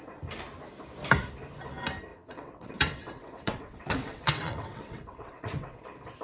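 Ceramic bowls being set down and moved on a wooden table: a handful of separate sharp knocks and clinks about a second apart, the loudest about a second in.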